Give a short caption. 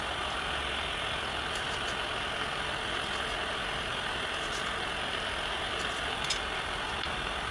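Steady mechanical hum with a few light metallic clicks and taps from handling a pierced brass lantern panel.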